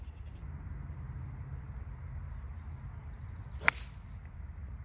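A golf club striking a ball once, a sharp click about four seconds in, over a steady low rumble.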